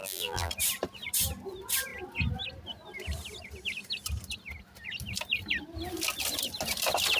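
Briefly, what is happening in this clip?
Young grey francolins (teetar chicks) giving many short, high chirps, with sharp clicks and rustling dust as they peck, scratch and dust-bathe.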